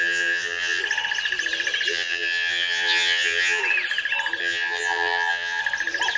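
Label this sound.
birds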